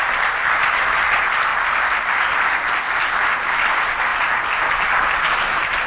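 Audience applauding steadily, a dense, even patter of many hands clapping.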